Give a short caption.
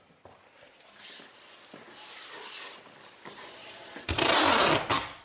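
Masking tape being pulled off the roll and laid along a countertop edge.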